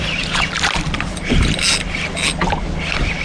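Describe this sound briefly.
Boat's motor running at idle with a steady low hum, under scattered knocks and several short bursts of hiss.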